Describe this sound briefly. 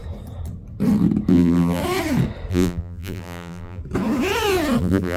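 The main zipper of a four-wheeled carry-on roller suitcase being pulled around the clamshell to close it.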